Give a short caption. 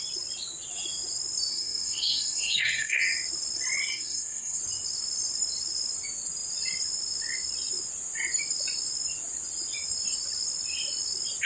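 Insects shrilling steadily at two high pitches.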